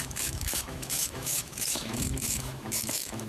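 Footsteps scuffing and scraping on gritty granite slab during a walking descent, about two to three gritty steps a second.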